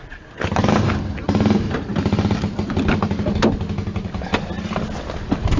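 Rustling and knocking from a body-worn camera as a car door is opened and someone climbs into the driver's seat, with a sharp click about halfway through and another near the end. An engine runs steadily underneath.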